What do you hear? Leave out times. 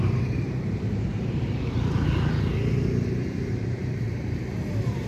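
Steady motor-vehicle engine rumble and road noise.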